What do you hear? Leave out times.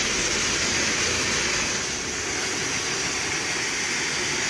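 Handheld high-pressure cryotherapy gun blasting a cold gas jet onto a forearm.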